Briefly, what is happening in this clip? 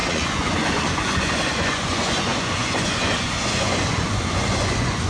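Florida East Coast intermodal freight train of double-stack well cars rolling past: a steady rumble of steel wheels on the rails with a quick, continuous clickety-clack of wheels passing over rail joints.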